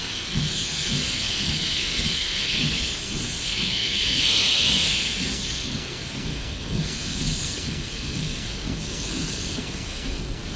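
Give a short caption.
Steam locomotive blowing off steam in repeated loud hissing blasts.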